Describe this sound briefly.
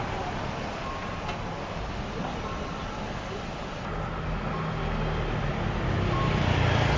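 Traffic on a narrow street.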